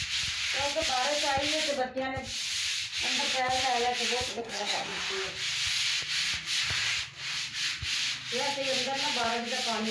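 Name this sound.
scrubbing brush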